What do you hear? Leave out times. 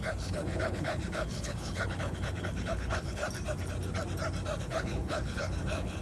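A man doing Osho-style chaotic breathing.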